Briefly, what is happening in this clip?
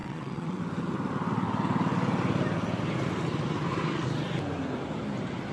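Street traffic, mostly motorcycles passing along the road.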